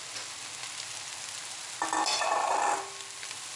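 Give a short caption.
Hot oil sizzling in a wok as chopped boiled papaya leaves are tipped in from a stainless-steel bowl.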